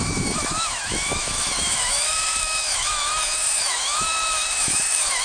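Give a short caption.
Makita cordless top-handle chainsaw running at full speed with a high electric whine. The whine starts and stops abruptly, with no idle.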